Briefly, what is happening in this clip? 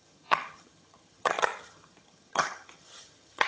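Silicone push-bubbles of fidget toys, a Simple Dimple and a pop-it, being pressed one at a time.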